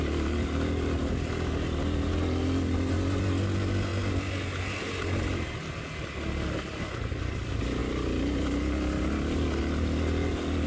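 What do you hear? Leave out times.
Dirt bike engine running hard on a trail ride, its pitch rising and falling as the throttle is opened and closed, with short let-offs a few times.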